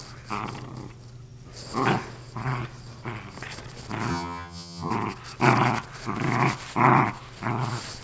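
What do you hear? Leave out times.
Lakeland terrier play-growling in repeated short bursts while tugging on a chewed-up stuffed toy.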